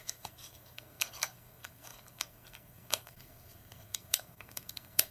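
Thin clear plastic packaging being folded and creased between the fingers: faint, irregular crinkles and small sharp clicks.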